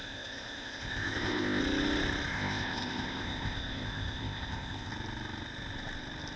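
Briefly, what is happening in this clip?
Adventure motorcycle engine running on a dirt road, heard from the bike itself, the engine note rising and falling with the throttle.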